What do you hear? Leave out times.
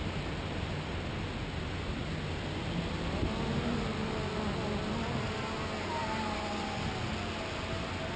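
Steady surf and wind noise.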